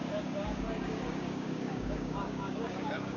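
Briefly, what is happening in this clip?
Background chatter of people over a steady low mechanical hum, like a running engine or generator.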